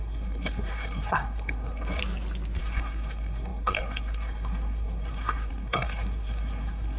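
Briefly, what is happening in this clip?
Acorn jelly cubes and vegetables being tossed in a wet seasoning in a glass bowl with a silicone spatula: soft wet squishing and sliding, broken by several sharp clicks of the spatula or food against the glass. A steady low hum runs underneath.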